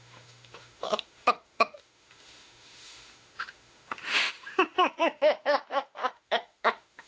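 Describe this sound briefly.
A man's fit of Joker-style laughter: a sharp gasp.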